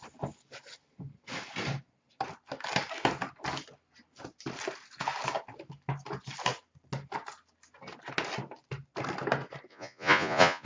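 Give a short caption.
Cardboard hobby box of hockey cards being torn open and its wrapped packs pulled out and handled, the cardboard and pack wrappers crinkling and tearing in irregular bursts of rustling.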